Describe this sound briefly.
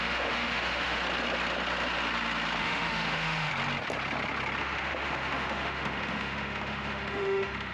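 Old Dodge dually pickup's engine running steadily as the truck pulls up and idles.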